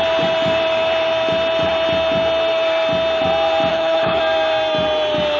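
A football commentator's single long, unbroken shouted goal call, one held high vowel that slides down in pitch near the end. A fast steady beat of low thumps, about four a second, runs underneath.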